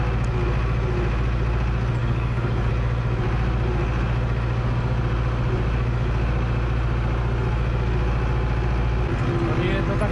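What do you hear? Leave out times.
Zetor 7245 tractor's four-cylinder diesel engine running, heard from inside the cab while the tractor drives across a muddy field.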